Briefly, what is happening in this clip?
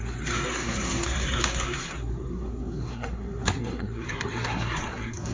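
Scattered light clicks and taps of a cooking spoon against a non-stick frying pan as tomato sauce is stirred.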